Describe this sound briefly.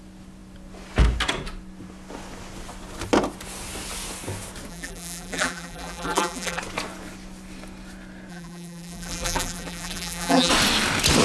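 Steady low hum of an open refrigerator.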